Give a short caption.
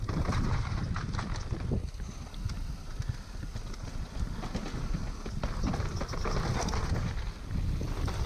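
Wind buffeting the microphone of a camera on a downhill mountain bike, a heavy low rumble, with frequent knocks and clatter from the bike over rough trail.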